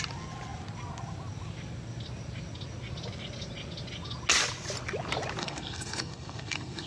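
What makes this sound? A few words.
fish gun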